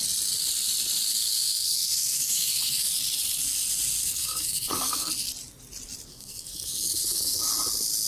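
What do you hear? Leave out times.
Rattlesnake rattling.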